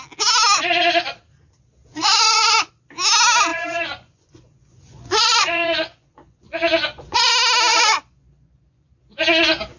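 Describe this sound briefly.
A young goat kid bleating over and over, about fifteen short, high calls with brief gaps between them, as it is held and fitted with a rope halter.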